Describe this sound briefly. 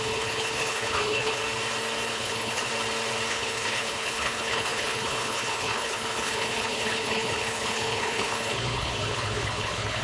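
Personal countertop blender puréeing chunks of peeled green plantain.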